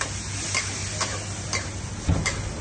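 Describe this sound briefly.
Squid and shrimp sizzling in a hot wok while a metal spatula scrapes and knocks against the wok in many sharp clicks as it stir-fries.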